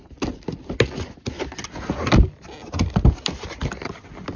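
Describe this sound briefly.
Cardboard retail box being opened and handled by hand: irregular knocks, scrapes and rustles as the lid and an inner cardboard tray are pulled apart.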